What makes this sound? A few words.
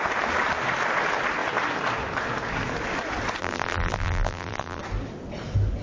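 audience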